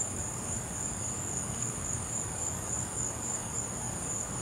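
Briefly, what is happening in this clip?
Crickets chirping in a steady high-pitched chorus, two continuous trills at slightly different pitches.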